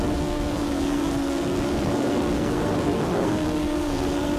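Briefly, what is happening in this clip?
ImmersionRC Vortex racing quadcopter's brushless motors and propellers whining steadily, loud through its onboard camera, with a rush of air noise.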